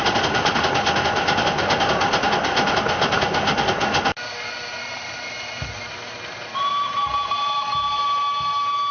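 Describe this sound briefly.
Loud running noise of a miniature steam locomotive, heard close up from on board, with a fast, dense rattle.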